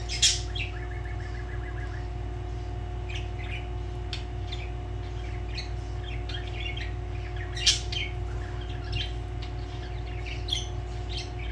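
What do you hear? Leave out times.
Budgerigars chirping in short, scattered calls.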